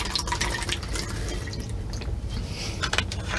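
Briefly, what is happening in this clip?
A person drinking from a plastic bottle: faint gulps and sloshes of liquid with small clicks, over a steady low hum.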